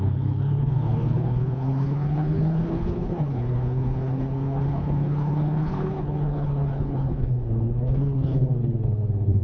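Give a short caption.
Turbocharged three-cylinder engine of a Daihatsu Mira L500 race car, heard from inside the cabin, revving up through the gears and falling back off the throttle into corners, over and over.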